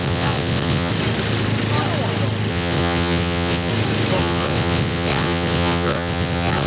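Steady rushing noise with scattered faint voices calling.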